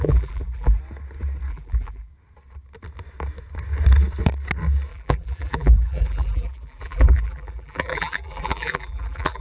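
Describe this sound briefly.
Wind buffeting the microphone of an action camera mounted on a landing net, in gusts, while the net is swung aboard and handled, giving many sharp knocks and rattles from the net frame.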